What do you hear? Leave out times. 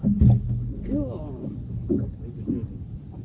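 Indistinct, muffled talking in short snatches over a steady low rumble.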